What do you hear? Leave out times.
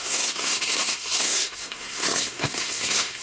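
Rustling and swishing of a non-slip sheet and the nylon tent floor as the sheet is shaken out, dragged and smoothed by hand, in many short irregular swishes that come loudest in two spells.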